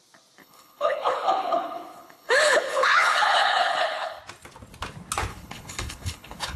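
A person laughing and squealing, briefly about a second in and louder from about two and a half seconds, then from about four and a half seconds a quick run of sharp clicks and scratches from a puppy pawing at a door.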